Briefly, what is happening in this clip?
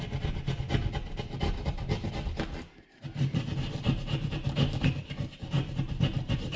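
Hand drywall jab saw rasping back and forth through the edge of a drywall opening, widening a hole that is too small for the in-wall cable box. The quick strokes come in four runs with short breaks between.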